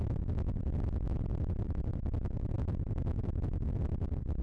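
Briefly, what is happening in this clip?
Bell UH-1 Huey helicopter in flight, heard from inside the cockpit: loud, steady rotor and turbine engine noise.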